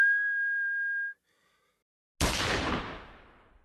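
A steady high whistle held for over a second, then after a second of silence a single loud gunshot that rings and fades over about a second and a half.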